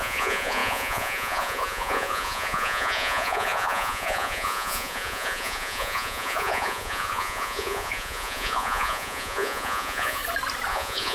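Spring water flowing and babbling steadily, a continuous trickling and gurgling.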